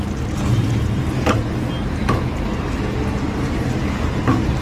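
Wooden spatula stirring thick curry with cream in an aluminium pot: soft squelching with three light taps of the spatula against the pot, over a steady low hum.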